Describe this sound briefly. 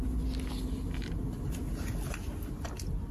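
Inside a moving car.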